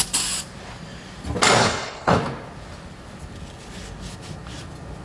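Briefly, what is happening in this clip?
A short hiss of an aerosol spray can sprayed into a freshly reamed kingpin bore.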